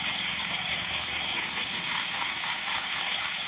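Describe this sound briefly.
Compressed air hissing steadily from a small nozzle held against an iPhone X's earpiece grille, blowing out moisture from around the proximity sensor.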